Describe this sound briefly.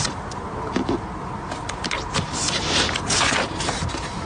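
Paper pages of a paperback manga volume being handled and turned: soft rustles and light ticks.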